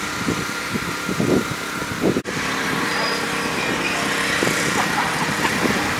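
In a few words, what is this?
diesel locomotive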